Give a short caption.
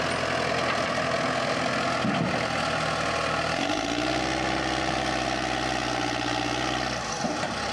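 Dresser TD8G-LT crawler dozer's diesel engine running, speeding up and slowing down several times, its pitch rising and falling between steadier stretches.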